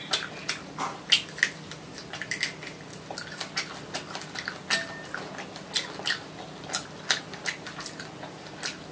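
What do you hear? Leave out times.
Close-miked eating sounds: chewing a mouthful of rice and fried fish, with a steady, irregular scatter of sharp wet mouth clicks and smacks.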